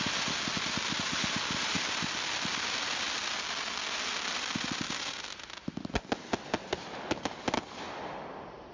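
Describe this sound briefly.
Fireworks display.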